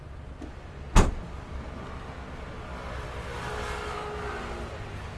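A single sharp clunk about half a second in, the SUV's tailgate latch releasing, then a rush of noise that swells and fades over a couple of seconds.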